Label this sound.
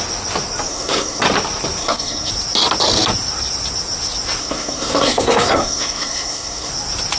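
bamboo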